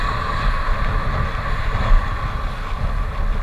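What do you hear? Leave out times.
Wind rushing over the microphone of a camera on a moving bicycle's handlebars.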